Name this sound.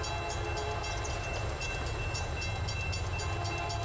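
crossing bell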